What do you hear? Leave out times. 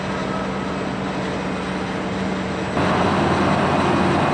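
Heavy farm machinery running through maize chopping: the engines of a self-propelled forage harvester and tractors.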